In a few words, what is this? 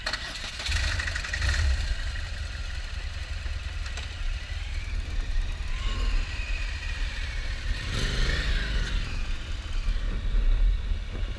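motorcycle engine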